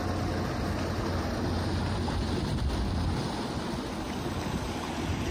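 Outdoor city ambience: a steady low hum of traffic under a wash of noise, with a louder low rumble about two and a half seconds in.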